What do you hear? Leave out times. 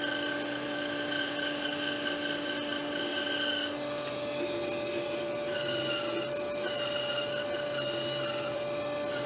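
Atika BS 205-2 benchtop bandsaw with a 250 W motor running under load, its blade cutting slowly through a 70 mm spruce block at full cutting height: a steady whine with shifting tones from the cut.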